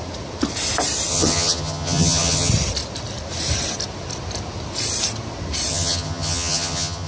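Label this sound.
wire brush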